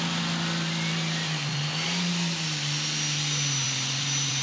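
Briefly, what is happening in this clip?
Light limited super stock pulling tractor's turbocharged diesel engine running hard under load on the pull, with a thin high turbo whine climbing steadily in pitch.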